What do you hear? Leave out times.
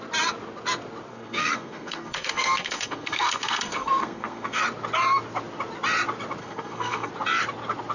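A house full of caged brown laying hens clucking and squawking, many short calls overlapping throughout, over a low steady hum.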